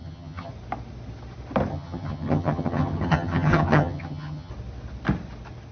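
Plastic air filter box of a Toyota Sienna being unclipped and worked loose from the engine bay by hand: scattered clicks and knocks, a stretch of plastic clatter and rattling around the middle, and one sharp knock near the end.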